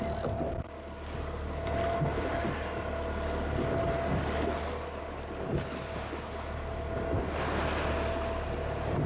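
Boat outboard motor running steadily at trolling speed, a constant hum with a steady tone over it, with wind and water noise and a few light knocks.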